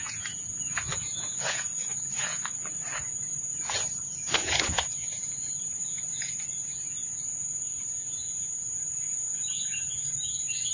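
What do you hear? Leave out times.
A steady, high-pitched insect drone runs throughout.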